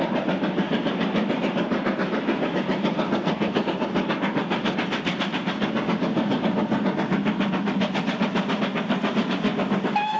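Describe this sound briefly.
GWR Manor-class 4-6-0 steam locomotive 7822 Foxcote Manor working a short train, its exhaust beats coming in a fast, steady rhythm.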